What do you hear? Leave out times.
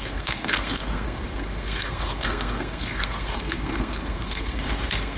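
Protective film being slowly peeled by hand off a Bahtinov focusing mask: faint, scattered crackles and ticks.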